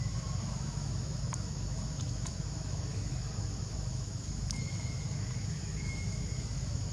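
Steady outdoor ambience: an even, high insect drone over a low rumble, with a couple of sharp clicks about one and two seconds in.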